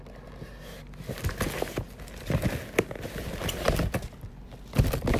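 A gift bag and the packaging inside it rustling and crinkling as a hand rummages through it, with irregular handling knocks. It starts about a second in, and the sharpest knock comes about four and a half seconds in.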